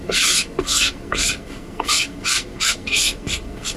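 Derwent Inktense stick rubbed back and forth across a damp foam stamp: faint, scratchy strokes, about two a second.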